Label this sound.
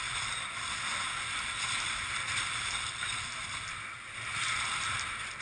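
wind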